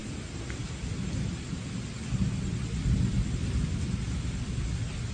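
Steady rain falling, with a low rumble that swells about two seconds in and eases off toward the end.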